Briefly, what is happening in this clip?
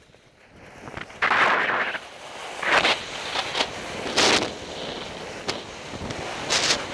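Skis scraping and carving on packed snow during a fast descent, in loud surges with the turns, mixed with wind on the microphone.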